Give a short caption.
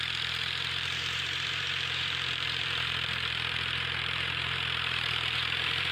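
Al-Ghazi Fiat 480 tractor's three-cylinder diesel engine running steadily under load while pulling a plough through the soil. It grows steadily louder as the tractor approaches.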